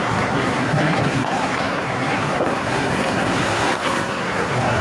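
Ice hockey in play: skate blades scraping the ice over a steady rink din, with three sharp clacks of stick and puck.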